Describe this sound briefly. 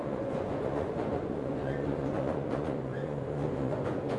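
Running sound heard inside a JNR 103 series motor car at speed: traction-motor hum and wheels rumbling on the rails, with clickety-clack over rail joints.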